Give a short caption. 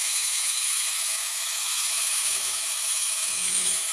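Handheld concrete cutter grinding a vertical cut through a pebbledash-rendered brick wall: a steady grinding hiss.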